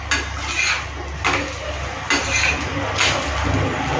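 Metal cooking utensils clinking against pans and bowls on the stove: four sharp clinks about a second apart, each ringing briefly.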